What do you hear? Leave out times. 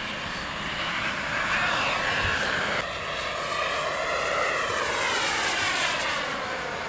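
Radio-controlled model jet flying past.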